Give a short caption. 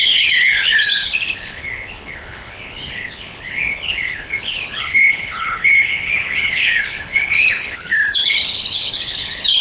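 Several small songbirds chirping and singing in quick, overlapping phrases, with two short lulls.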